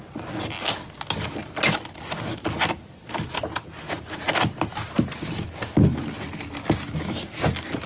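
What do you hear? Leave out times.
Pages of a spiral-bound kraft-paper journal being turned and handled: soft, scattered paper rustles and light taps.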